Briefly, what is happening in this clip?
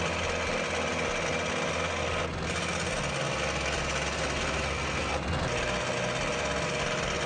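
Ryobi scroll saw running steadily, its up-and-down blade cutting through a wooden board.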